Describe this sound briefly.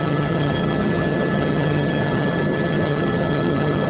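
Turbine helicopter in flight, heard inside the cabin: a steady dense rotor and engine noise with a high turbine whine of several held tones over it.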